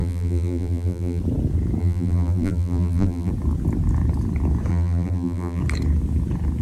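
Domestic cat purring steadily in a low, faint rumble, with one sharp click about three seconds in.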